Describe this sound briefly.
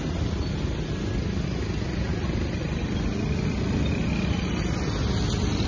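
Steady noise of dense street traffic, mostly motorbikes with some cars, their engines and tyres blending into one continuous sound.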